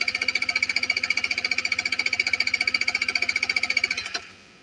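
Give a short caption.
Scooter engine cranking on its electric starter in a fast, even rhythm with a steady high whine, not catching: a failed cold start.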